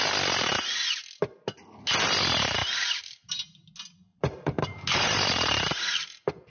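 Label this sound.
impact wrench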